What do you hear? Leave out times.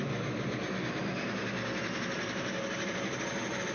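Dash 8 Q300 turboprop engines (Pratt & Whitney Canada PW123) running steadily.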